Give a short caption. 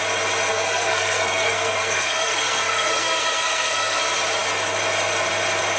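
A band saw starts abruptly and runs with a steady motor hum while its blade rips a narrow strip off a board fed along the fence.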